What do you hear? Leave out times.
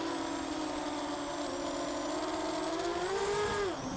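Lumenier QAV250 quadcopter's brushless motors and propellers whining steadily in flight, heard from its onboard camera. The pitch dips and swings back up a few times as the throttle changes.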